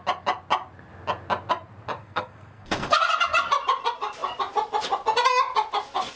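Hen clucking in a steady run of short clucks, then breaking into louder, drawn-out cackling calls from about two and a half seconds in.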